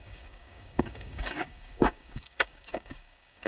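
Hands handling a shrink-wrapped trading-card box: faint scattered taps and plastic crinkles, with one sharper tap about one and a half seconds in.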